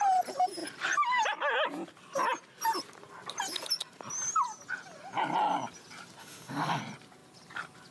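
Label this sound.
dog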